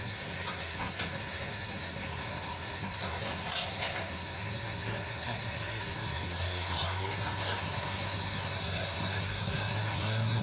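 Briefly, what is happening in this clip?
Diesel engines of a tracked hydraulic excavator and an Isuzu dump truck running steadily, with a few short clanks.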